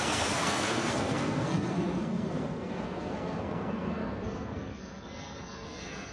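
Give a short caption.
Fighter jets passing low overhead, three separate passes, the last a Saab JAS 39 Gripen. Each time the jet engine noise swells to a loud roar.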